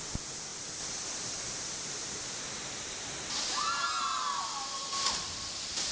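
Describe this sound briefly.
Waterfall pouring down a rock face into a pool: a loud, steady rush of falling water.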